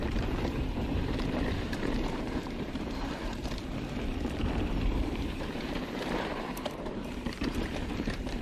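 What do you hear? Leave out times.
Mountain bike rolling down a dirt trail, the tires on the dirt and the bike rattling over bumps, with wind buffeting the microphone.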